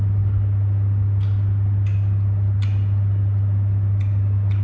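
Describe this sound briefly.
A loud, steady low hum, with sparse short clicks and taps from eating by hand off a plate and handling a jar.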